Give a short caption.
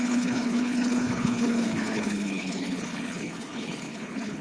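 Electric drive motor of a Razor dirt bike whining under way: a steady low hum that lifts slightly.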